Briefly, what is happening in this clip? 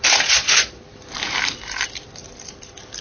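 Aluminium foil crinkling and rustling as it is handled.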